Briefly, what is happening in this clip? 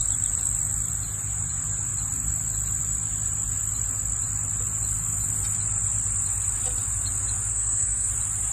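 Insects in the grass trilling in one unbroken high-pitched drone, steady throughout, with a low rumble beneath.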